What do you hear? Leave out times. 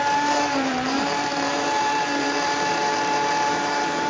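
Electric stick (immersion) blender running in a steel pot, puréeing chestnut soup into a froth. Its motor hum holds a steady pitch that dips and shifts slightly with the load.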